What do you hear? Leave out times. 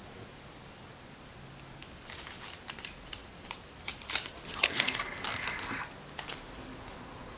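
Thin clear protective plastic film being peeled off an M1 iMac's aluminium body, crinkling and crackling. After a few soft isolated clicks.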